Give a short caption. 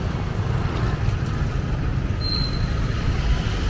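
Wind buffeting the camera's microphone: a continuous, uneven low rush with no clear engine or voice in it.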